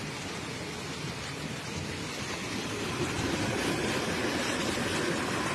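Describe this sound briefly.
Muddy floodwater rushing down a street in a fast torrent from a cloudburst flash flood.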